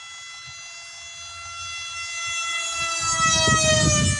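Brushless electric motor of a homemade styrofoam RC jet whining at high speed as the plane makes a fast pass. The steady high whine grows louder and drops in pitch as it passes, about four seconds in, with a low rumbling noise underneath from about three seconds in.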